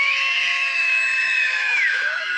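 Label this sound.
children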